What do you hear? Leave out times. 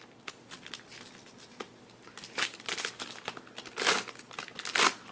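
Foil trading-card pack wrapper crinkling and tearing as it is peeled open by hand, in irregular crackles.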